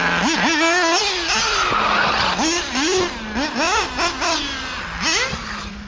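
The 3.5 cc Ultimate M5 two-stroke nitro engine of a Mugen MBX7R 1/8 buggy revving up and down over and over as the buggy is driven, dropping back to idle between bursts. It grows fainter toward the end.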